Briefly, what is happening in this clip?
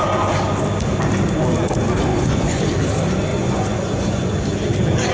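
Voices calling out during a wrestling bout, with a few dull thuds of bodies on the mat.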